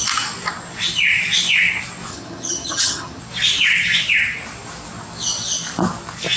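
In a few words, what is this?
baby monkey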